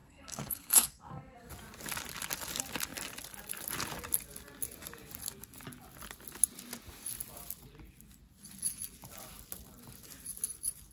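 Loose costume jewelry, metal chains, bangles and beads, clinking and rattling in small irregular clicks as hands sort through a pile of it.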